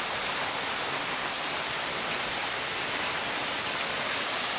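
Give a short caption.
Heavy rain falling steadily in a rainstorm, a dense, even hiss of drops on the ground and surfaces.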